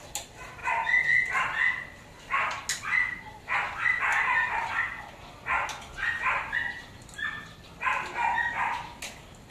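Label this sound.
dog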